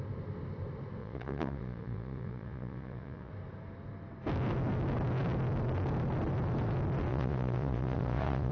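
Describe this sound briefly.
Air rushing past an LS4 glider's cockpit on final approach.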